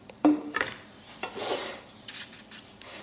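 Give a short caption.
Kitchen clatter.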